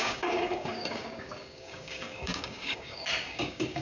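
Metal ladle clinking and scraping against a metal wok of simmering coconut milk as it is spooned over mantis shrimp. There are about five sharp clinks, spread out, some with a short ring.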